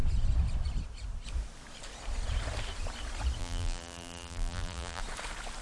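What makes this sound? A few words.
fishing reel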